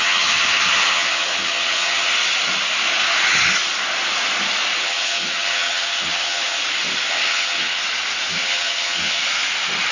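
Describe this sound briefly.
Steam locomotive 70000 Britannia pulling away, with loud, steady hissing of steam from its open cylinder drain cocks.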